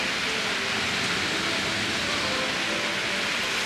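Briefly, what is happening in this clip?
A steady rushing noise at an even level throughout, with no distinct events.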